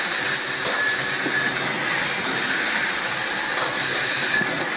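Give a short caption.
Automatic pipe-cutting machine running through its cycle.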